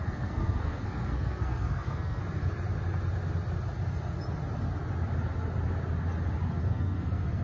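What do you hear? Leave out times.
Komatsu D31P crawler bulldozer's diesel engine running steadily with a low drone.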